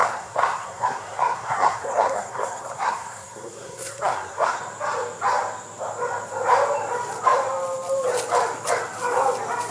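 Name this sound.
dog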